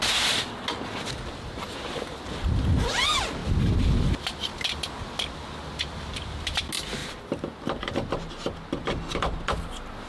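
ZAMPURE tactical camp cot being unpacked and put together: rustling and thuds of the carry bag and fabric, then a quick run of sharp clicks and clacks as the metal legs and frame poles are handled and snapped into place.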